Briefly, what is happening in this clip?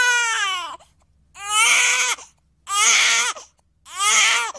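A high, childlike voice crying in four wails: a long first wail.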